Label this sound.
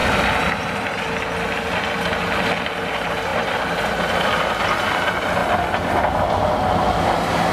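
tractor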